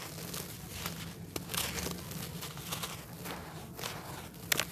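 Gritty red dirt blocks, soaked in water, being squeezed and crumbled by hand: irregular wet, gritty crunching and grinding, with a sharp crack near the end.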